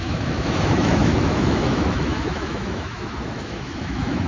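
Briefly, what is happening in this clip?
Ocean surf breaking and washing around a rock breakwater.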